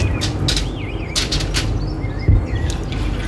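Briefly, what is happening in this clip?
Pieces of marinated chicken being laid on a foil-lined baking tray: scattered soft slaps and aluminium-foil crinkles, about a dozen, over a faint steady hum.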